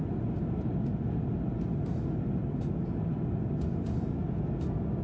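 Steady low drone of a jet airliner at cruise, engine and airflow noise heard from inside the passenger cabin.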